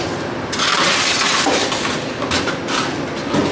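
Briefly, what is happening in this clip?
Unboxing handling of knife sharpener parts and polystyrene foam packaging: a few light clicks and knocks.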